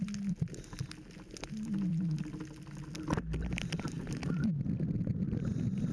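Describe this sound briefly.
Scuba diver's breathing heard underwater through a camera housing.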